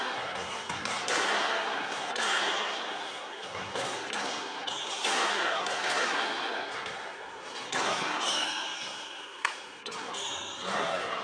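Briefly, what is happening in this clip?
Squash rally.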